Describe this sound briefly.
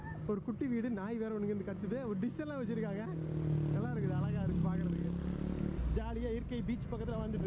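People talking over the steady running of a vehicle engine while riding along a road.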